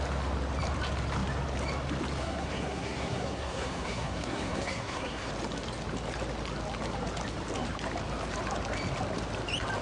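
Small waves lapping and trickling against moored motorboats and a wooden dock, with many small splashes and ticks. The low steady hum of a distant motorboat's engine stops about three and a half seconds in.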